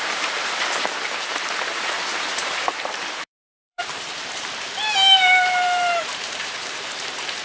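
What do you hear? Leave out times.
Steady rain falling.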